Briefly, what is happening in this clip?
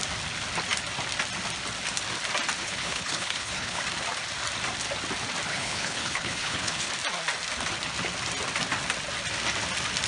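Hail mixed with rain falling on a brick paver driveway and shrubs: a steady hiss dense with small sharp ticks of hailstones striking.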